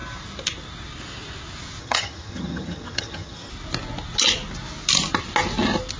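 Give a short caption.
Scattered metallic clicks and clinks from hand-casting lead fishing sinkers: the hinged sinker mould being opened and closed, and cast lead sinkers dropping onto a pile.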